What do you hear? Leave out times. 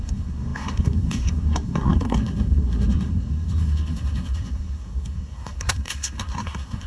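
Glossy pages of a hardcover art book being turned by hand.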